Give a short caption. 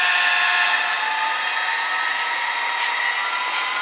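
HO scale model diesel locomotives running along the layout track, giving a steady whine of several tones that slowly rises in pitch as the train picks up a little speed.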